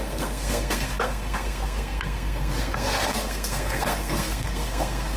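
Hands rummaging through a fabric bag of clothes: irregular rustling and scraping of cloth with a few sharp clicks, the sharpest about one and a half seconds in, over a steady low hum.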